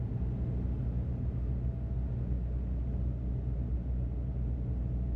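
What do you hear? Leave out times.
Cabin drone of a de Havilland Canada Dash 8-100 in flight, heard from a window seat beside the engine.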